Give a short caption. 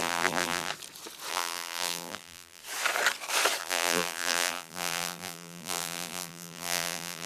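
Crunching and rustling of loose granular incubation substrate in a plastic tub as a macaw's feet scratch and stir it, coming in irregular surges.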